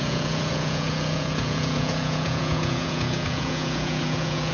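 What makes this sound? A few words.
truck engine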